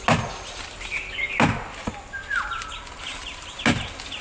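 Machete blade chopping into a living tree trunk: three sharp, unevenly spaced strikes of steel biting into wood.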